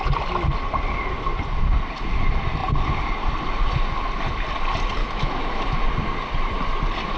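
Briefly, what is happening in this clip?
Seawater sloshing and lapping with irregular splashes as a man wades chest-deep, heard close to the water's surface.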